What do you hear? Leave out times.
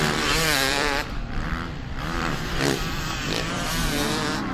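Several motocross bikes racing, their engines revving up and falling back over and over as they accelerate, shift and brake around the track.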